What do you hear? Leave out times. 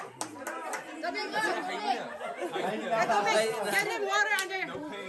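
Several people talking over one another in lively group chatter.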